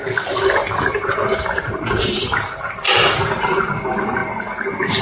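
A metal spoon spreading rice through broth in a kazan: soft wet scraping and sloshing, with a sharp clink of the spoon against the pot about three seconds in.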